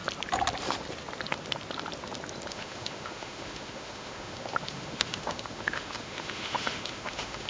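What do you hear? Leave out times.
Metal ladle stirring a thick lamb stew in a clay güveç pot: scattered light clicks and scrapes of the ladle against the pot, with soft wet sloshing of the stew.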